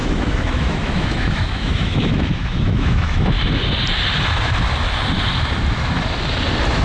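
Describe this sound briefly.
Wind rushing over an action camera's microphone during a downhill ski run, with the hiss of skis scraping across packed snow that swells and fades with each turn.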